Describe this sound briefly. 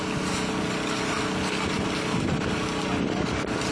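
An engine idling steadily, with faint voices and a few short clicks over it.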